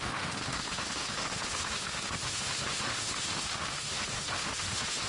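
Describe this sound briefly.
Steady rush of wind on the microphone and water rushing past the hull of an open river boat under way, with the low drone of its outboard motor underneath.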